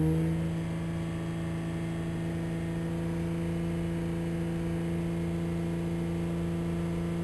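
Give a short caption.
A 2009 Holden Commodore's 3.6-litre V6 is running, first idling steadily.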